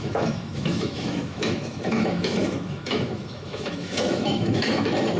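Irregular clicks, knocks and scrapes as a new cutter V belt is worked by hand around the metal pulleys and belt guides under a Greenfield ride-on mower's deck, getting busier and louder about four seconds in.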